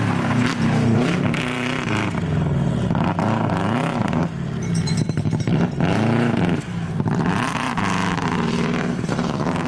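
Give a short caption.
Rally cars driven flat out past the spectators, one clip after another: engines revving high and dropping back with each gearshift and lift.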